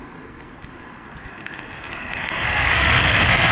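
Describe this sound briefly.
Airflow rushing over the microphone of a camera mounted on an acrobatic paraglider.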